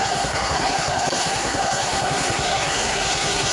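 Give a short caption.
A motorcycle engine idling steadily, with an even low pulsing and a steady hum.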